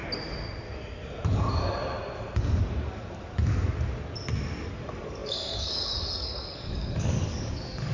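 Basketball game play on an indoor court: a ball thumping on the floor about once a second early on, and sneakers squeaking in short high chirps, thickest in the second half, with faint voices in the hall.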